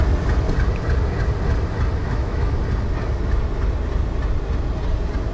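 WDP4 diesel locomotive's engine running with a steady low rumble.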